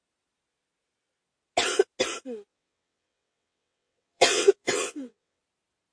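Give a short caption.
A person coughing in fits: a run of four quick coughs.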